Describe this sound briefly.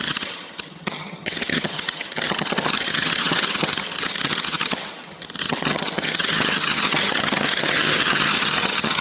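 A small consumer firework battery (cake) firing shot after shot with a dense, continuous hissing crackle.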